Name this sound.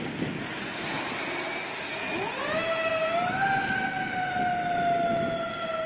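fire truck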